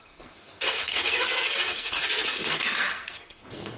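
Steel tape measure blade retracting into its case: a loud, fast metallic rattle that starts suddenly about a second in, lasts about two and a half seconds, and dies away near the end.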